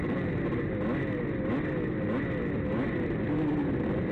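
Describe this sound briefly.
Several pre-1983 motocross motorcycles revving together, close to the rider's own bike, with pitches rising and falling over one another.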